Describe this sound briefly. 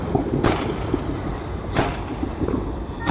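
Comet Roman candle firing.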